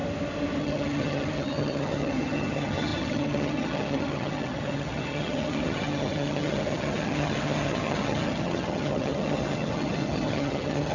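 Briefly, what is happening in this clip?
Freight train of autorack cars rolling past close by: steel wheels rumbling and clicking over the rails with a steady whine.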